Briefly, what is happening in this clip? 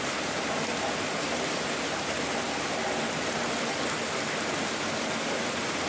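Heavy rain falling in a steady hiss, with a few faint drop clicks now and then.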